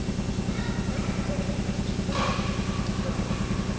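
A steady low electrical hum with a fast, even buzz in it, from the old recording's audio track. A faint, short rush of noise comes about two and a half seconds in.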